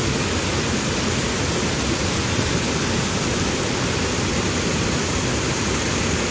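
A small waterfall pouring over a rock ledge and splashing into a pond: a steady rush of water.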